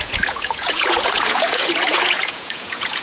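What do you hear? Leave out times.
Kayak being paddled: water splashing and trickling off the paddle, with a few sharp clicks.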